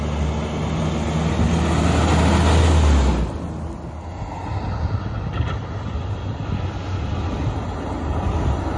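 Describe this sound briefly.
Heavy diesel snow plow trucks passing on a snow-covered road.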